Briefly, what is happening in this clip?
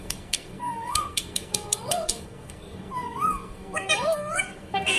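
Ring-necked parakeet giving a run of short rising, bending whistled calls and chirps.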